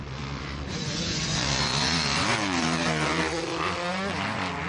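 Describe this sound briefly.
Motocross dirt bikes racing past, among them a two-stroke Yamaha YZ250, their engines revving up and down through the gears.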